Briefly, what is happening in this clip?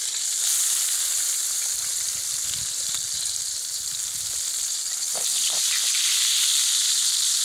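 Wild hog bacon frying in hot fat in a cast-iron skillet.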